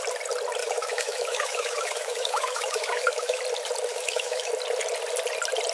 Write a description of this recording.
Gentle stream recorded with two omnidirectional mics positioned on either side of the stream and hard panned to the left and right.